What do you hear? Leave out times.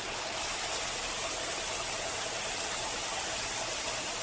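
Water running down a rock face and splashing at its foot: a steady, unbroken rush.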